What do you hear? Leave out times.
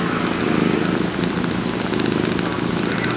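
Cats purring steadily during nursing, a low continuous purr.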